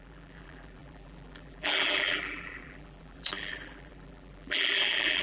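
A man lets out two long, heavy sighs, the first about two seconds in and the second, louder one near the end, each fading away, with a short mouth click between them.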